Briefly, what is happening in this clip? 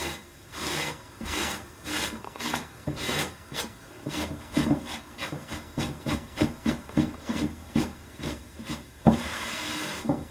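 Hand sanding with 120-grit sandpaper over dried drywall compound on a wooden drawer front.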